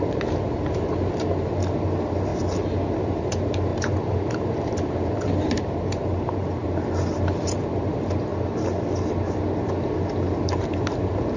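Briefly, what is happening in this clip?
Eating noodles with chopsticks: scattered short clicks and smacks of chewing and chopsticks over a steady low hum.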